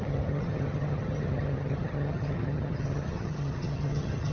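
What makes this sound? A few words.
train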